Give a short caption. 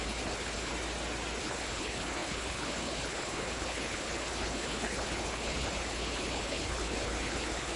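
Heavy rain falling, a steady, even hiss.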